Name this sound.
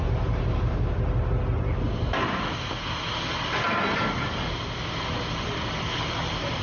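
metal cutting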